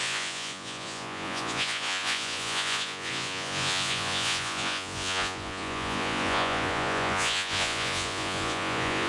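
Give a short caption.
Excavator disc mulcher grinding brush and small trees: wood cracking and splintering in rapid, irregular snaps over the steady drone of the spinning disc and the excavator.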